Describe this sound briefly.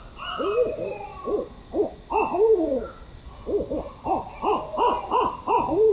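Owls hooting and chattering in excited bouts of rapid, short, falling notes with brief pauses between bouts, over a steady high insect trill.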